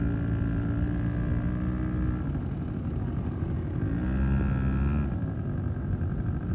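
Quad bike engines running, one rising in pitch briefly about three and a half seconds in before settling back.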